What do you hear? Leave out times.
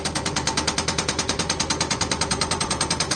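Bobcat skid-steer's hydraulic breaker hammering a concrete step with rapid, steady blows.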